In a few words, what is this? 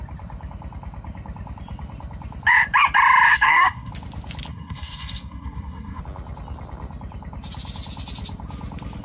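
rooster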